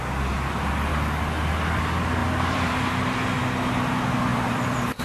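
Steady background of distant road traffic: a low engine hum under a broad hiss, with a brief dropout near the end.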